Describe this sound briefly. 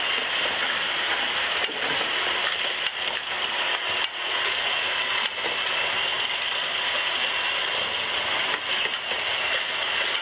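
Battery-powered gear-driven lifts of linked Tomica World toy playsets running together, carrying die-cast Tomica cars up the track: a steady whirring with dense, rapid plastic clicking.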